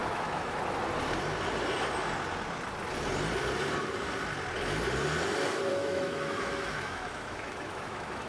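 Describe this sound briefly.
A 1989 Mitsubishi Pajero's turbo-diesel engine running at idle.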